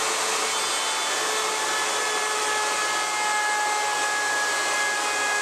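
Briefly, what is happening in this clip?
Table-mounted router running at full speed, its cove bit cutting into the edge of a walnut board as the piece is fed around, with a shop vacuum running alongside.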